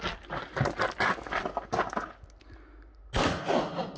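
Quick footsteps on gravel for about two seconds, then a brief pause and a single handgun shot near the end, with a short echo after it.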